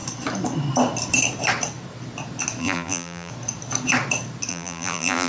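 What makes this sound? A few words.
hex key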